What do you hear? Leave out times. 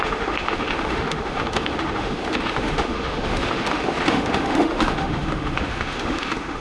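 Continuous crunching and scuffing over loose gravelly ground, with many small irregular clicks and knocks.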